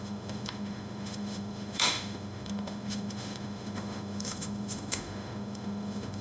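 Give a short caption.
Small clicks and clatters of a Poulan Pro chainsaw's bar, chain and side cover being handled and fitted back on.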